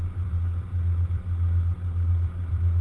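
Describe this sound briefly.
Steady low machinery drone with a slight wavering throb while a Vestdavit davit swings the fast rescue boat inboard.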